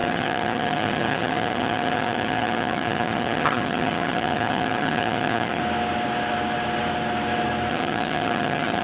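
Electric floor fan running with a steady whooshing hum and a constant tone. One brief tap stands out about three seconds in.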